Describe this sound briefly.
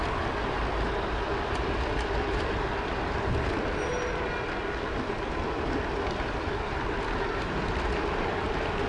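Garden-scale model locomotive running along its track, heard from on board: a steady running noise with a faint motor whine, and the wheels clicking over rail joints.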